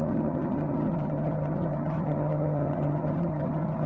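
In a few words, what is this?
motor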